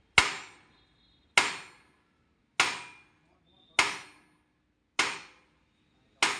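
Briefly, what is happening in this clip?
Sledgehammer striking the rear axle of an Eicher 5660 tractor.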